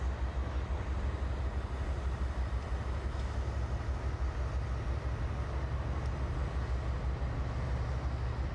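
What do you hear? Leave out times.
GE diesel-electric freight locomotives running as they roll past, a steady low engine rumble with rail and wheel noise.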